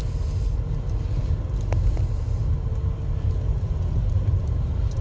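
Steady low rumble of a slowly moving vehicle, with a faint steady hum and a single click about two seconds in.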